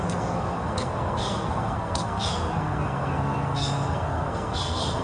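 Birds chirping in short, repeated high calls over a steady background of outdoor noise.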